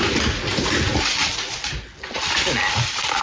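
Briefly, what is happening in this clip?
Plastic bubble wrap rustling and crinkling as a hardback book is handled and unwrapped.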